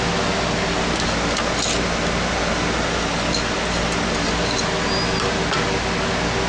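Light metallic clicks and taps of hand tools against engine parts, about seven scattered strikes with the loudest a little before the end, over a steady background hum.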